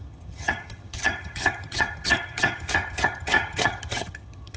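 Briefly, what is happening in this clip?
A chef's knife cuts through vegetables onto a wooden cutting board. First come single strokes and short quick clusters as cabbage is shredded.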